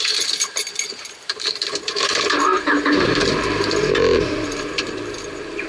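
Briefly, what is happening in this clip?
Car keys jangling and clicking against the steering column in the ignition.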